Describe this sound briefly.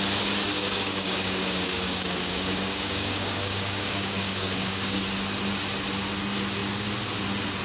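EGO Select Cut XP battery-powered self-propelled mower starting up.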